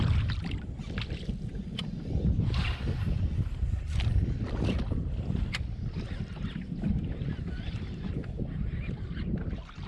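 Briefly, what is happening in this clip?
Wind buffeting the microphone and water slapping against a fishing boat's hull, a steady low rumble.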